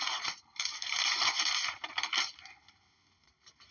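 Crinkling, rustling handling noise, like paper or a wrapper being handled, in three bursts over the first two and a half seconds, then quiet.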